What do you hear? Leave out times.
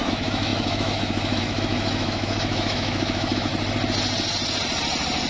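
Engine-driven homemade circular saw bench running steadily while its large blade rips mahogany slabs lengthwise. The high cutting noise swells and fades as each board is pushed through the blade.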